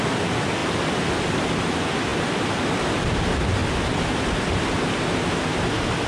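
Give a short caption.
Rushing water of a waterfall and rapids tumbling over rocks, a steady, even roar.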